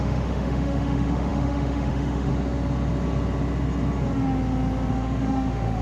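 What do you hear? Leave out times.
JCB JS145W wheeled material handler's diesel engine running, with its hydraulics working the elevating cab and boom.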